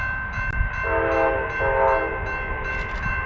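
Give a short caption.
Amtrak P42DC diesel locomotive's air horn blowing as the train approaches.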